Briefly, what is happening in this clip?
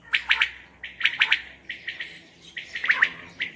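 Common quail calling.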